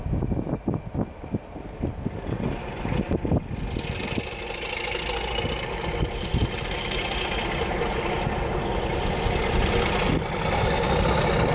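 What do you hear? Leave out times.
Class 31 diesel locomotive's English Electric V12 engine working as it propels a train of coaches past, growing louder as it comes closer.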